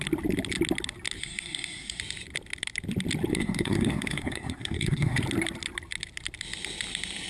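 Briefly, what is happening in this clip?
Scuba diver breathing underwater through a regulator, heard through the camera's housing.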